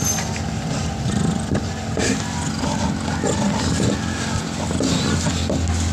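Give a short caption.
Persian mother cat purring steadily while giving birth.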